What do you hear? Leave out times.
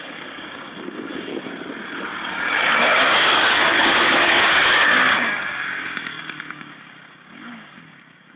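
Honda 400 ATV engine revving up and down in spells, louder and fainter by turns.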